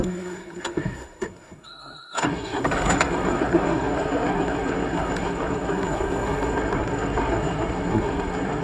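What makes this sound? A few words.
tractor engine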